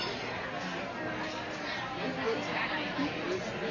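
Busy restaurant dining room: many people talking at once, with dishes and cutlery clinking.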